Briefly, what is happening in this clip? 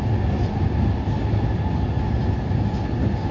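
Interior of a moving VR Intercity train carriage at speed: a steady low rumble of the wheels on the track with a faint steady whine.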